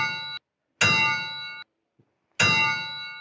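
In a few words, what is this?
bell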